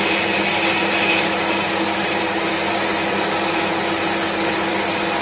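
Saturn 700 W microwave oven running on a heating cycle, a steady electrical hum with the whir of its fan and turntable. The hum is the sign that the oven works again after its blown fuse was replaced.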